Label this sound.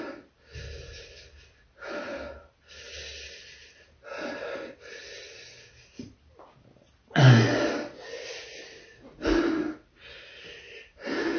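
breathing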